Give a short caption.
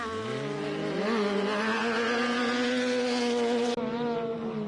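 Off-road race buggy engines revving hard, several at once, their pitch climbing and dropping again and again as they accelerate and back off.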